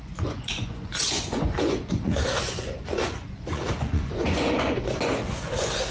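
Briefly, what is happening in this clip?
Close-up chewing and eating by hand: irregular wet mouth smacks and clicks, one after another.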